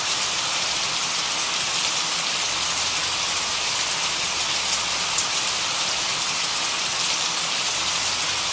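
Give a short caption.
Steady rain falling: an even, unbroken hiss with faint scattered patter.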